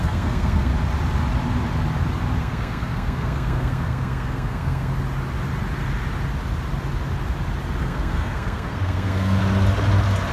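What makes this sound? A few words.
fire truck engine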